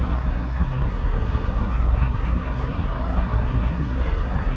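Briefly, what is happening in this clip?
Idling diesel semi-truck engine, a steady low rumble.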